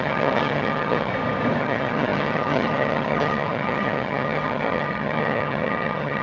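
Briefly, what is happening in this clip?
Level-crossing warning signal beeping steadily while a GM G-22 diesel-electric locomotive rumbles slowly across the crossing.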